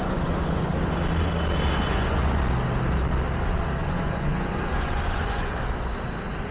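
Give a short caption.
Riding noise from a motor scooter on a city road: the scooter's engine and tyres give a steady low rumble.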